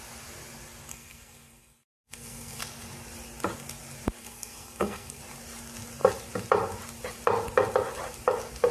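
Egg, chicken and carrot sizzling in a nonstick frying pan. The sound cuts out for a moment about two seconds in. From about three and a half seconds in, a wooden spatula scrapes and stirs through the pan, scrambling the egg, with scraping strokes that come more often towards the end.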